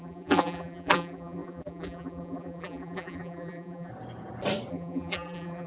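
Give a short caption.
Buffet clatter.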